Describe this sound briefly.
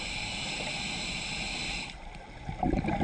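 Scuba diver breathing through a regulator underwater.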